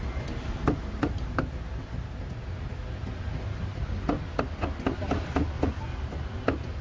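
Cleaver chopping grilled meat on a chopping block. Three separate chops, then a quick run of about eight, then two more, over a steady low rumble.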